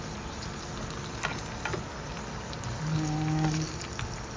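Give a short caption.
Potato wedges and sliced onion sizzling steadily in hot oil in a nonstick pan, with a few sharp clicks as a spatula knocks against the pan while stirring.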